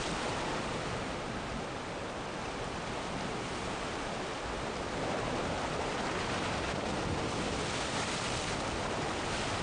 Funchal, hotel district, pier - wave punch
strong waves pushed into a corner, slamming into a concrete wall and rising a few meters above the pier.